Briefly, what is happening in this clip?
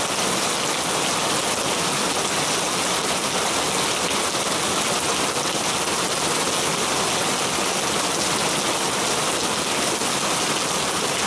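Steady rain falling: an even hiss of rainfall peppered with many small drop ticks, unchanging throughout.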